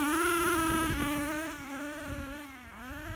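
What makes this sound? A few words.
RC car engine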